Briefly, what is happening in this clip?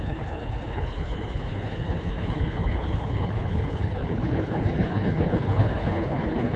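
Southeastern Networker electric multiple unit pulling away from the platform.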